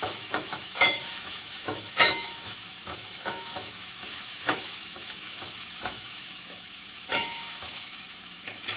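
Sliced onion, ginger and garlic sizzling in a little oil in a stainless-steel frying pan while a wooden spatula stirs them, with scattered scrapes and knocks of the spatula on the pan and a quick cluster of them near the end.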